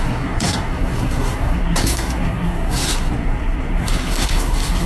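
A few light, sharp clicks and knocks, about four, spaced irregularly, over a steady low hum.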